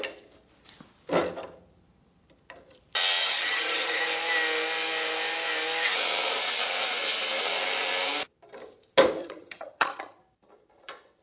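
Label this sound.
power tool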